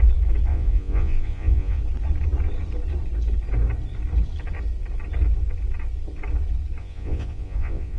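Wooden maypole heard through contact microphones fixed to it: a steady low rumble with many small, irregular ticks and knocks as the pole and the ribbons tied to its top shift and tug.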